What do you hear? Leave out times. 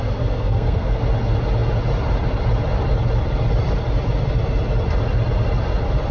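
Freight train's container and tank wagons rolling past at close range with a loud, steady low rumble.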